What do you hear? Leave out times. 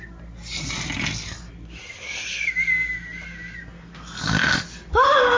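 A person whistling long, nearly steady high notes, with a breathy intake between them.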